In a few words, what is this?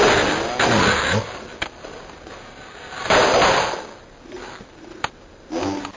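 door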